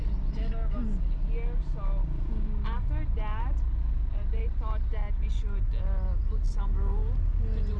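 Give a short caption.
Steady low rumble of a car heard from inside its cabin, with women's voices talking over it throughout.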